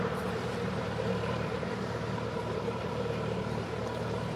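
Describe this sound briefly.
Boat engine running steadily at low revs: a constant low hum that holds the same pitch and level throughout.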